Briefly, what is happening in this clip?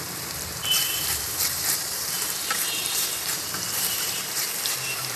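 Boneless chicken masala sizzling in oil in a kadai while a spatula stirs it.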